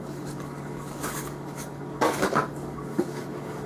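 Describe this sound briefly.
Glass food-storage dishes and their plastic snap-lock lids clinking and knocking as they are handled and set down on a table: a scatter of sharp knocks.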